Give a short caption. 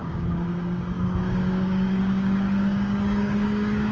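Opel Vectra C's engine heard from inside the cabin, accelerating through the gears. The engine note climbs in short steps with breaks at each shift.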